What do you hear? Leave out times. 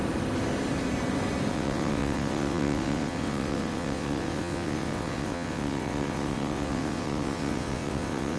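Hydraulic horizontal baling press running, giving a steady machine hum with a low tone and no separate strokes.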